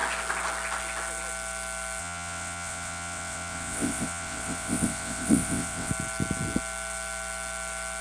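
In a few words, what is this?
applause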